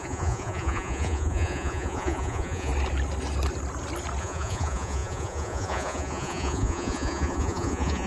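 Aluminium john boat under way at slow speed, water swishing along the hull over a steady low rumble.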